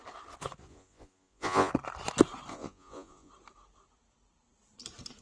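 Handling noise: a string of clicks, knocks and scrapes as the camera is propped up and small objects are moved on a wooden desk. There is a short lull about three and a half seconds in.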